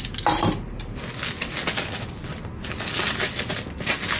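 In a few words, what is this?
plastic wrap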